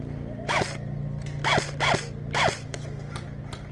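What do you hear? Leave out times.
Airsoft rifle firing semi-auto shots: sharp pops in short strings of two to five.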